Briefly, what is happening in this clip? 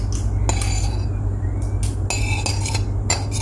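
Metal spoon clinking and scraping against a ceramic plate as stir-fried luffa with egg is spooned onto rice: irregular sharp taps, a few quick runs of clinks, and a couple of duller knocks.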